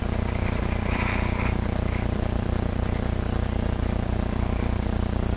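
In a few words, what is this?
insects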